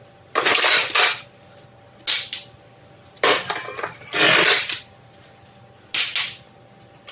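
Plastic toy bat banging against a stainless steel refrigerator door, about six hits spaced a second or so apart. Some hits come as a short clattering cluster.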